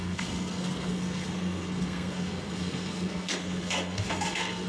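Naan dough slapped between the hands and pressed onto the inside wall of a tandoor: a few sharp slaps, most of them in the last second and a half, over a steady low hum.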